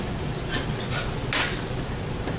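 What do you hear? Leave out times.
Marker squeaking in short, irregular strokes as it writes on chart paper, over a steady low room hum.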